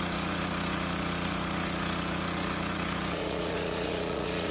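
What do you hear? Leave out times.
Small engine-driven water pump running steadily, pumping water out of the pool through its hose; its hum shifts slightly in pitch a few times.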